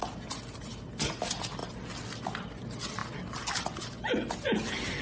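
Golden retriever puppy's claws tapping faintly on a hard floor, then two short whines that fall in pitch, close together near the end.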